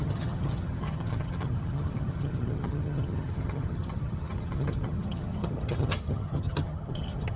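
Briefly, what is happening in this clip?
Low, steady rumble of a vehicle engine idling.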